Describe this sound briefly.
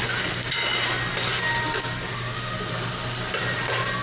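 Vegetables sizzling on a hot steel teppanyaki griddle, a steady hiss, with a handful of sharp metal clicks and scrapes from the chef's utensils on the steel surface.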